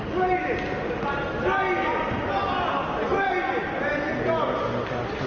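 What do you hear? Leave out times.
Several people talking and calling out at once, overlapping voices that carry on without a break through the whole stretch.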